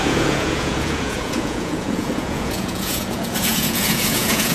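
Street background noise with a low motor hum, like a vehicle engine running, that fades out about one and a half seconds in, leaving a steady noisy hiss.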